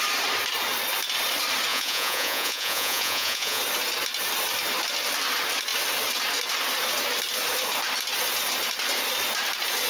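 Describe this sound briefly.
Skew rolling mill for steel grinding balls running while it rolls a red-hot steel bar: a loud, steady hissing machine noise with frequent small clicks and knocks throughout.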